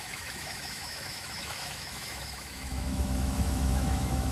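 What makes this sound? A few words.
insects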